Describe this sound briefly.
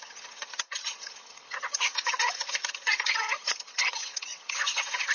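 Smoke detector's plastic ionization chamber and circuit board being pried and worked apart with pliers: a busy run of clicks, cracks and short squeaks of plastic and metal.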